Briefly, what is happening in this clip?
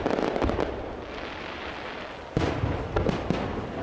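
Aerial firework shells bursting in a rapid barrage.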